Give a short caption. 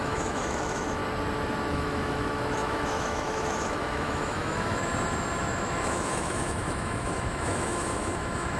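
Firstar 2000 FPV model plane's electric motor and propeller whining steadily, with wind noise over the onboard camera.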